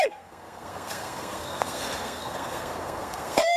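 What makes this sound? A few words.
human call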